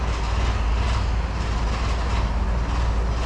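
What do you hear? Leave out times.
A forklift engine running steadily with a constant low rumble, the machine holding the hoisted marine diesel on its chain.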